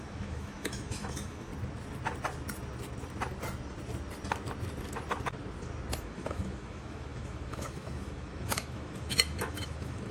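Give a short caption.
Metal fork clinking and scraping against a ceramic bowl while stirring a minced pork mixture.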